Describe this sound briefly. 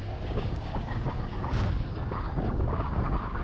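Wind buffeting the microphone of a camera on a bass boat being towed on its trailer along a road, over a low rumble from the road and the tow.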